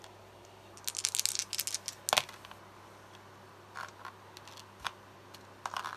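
Small six-sided gaming dice clicking against each other as a hand gathers them up from the gaming mat. A flurry of light clicks comes about a second in, with the sharpest near the middle and a few scattered clicks later.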